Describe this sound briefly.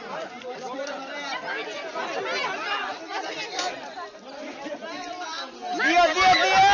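Many overlapping voices of boys and young men chattering and calling out at once.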